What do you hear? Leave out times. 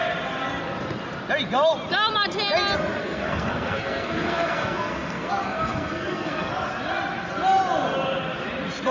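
Indistinct voices of coaches and spectators calling out in a large gymnasium hall during a wrestling bout.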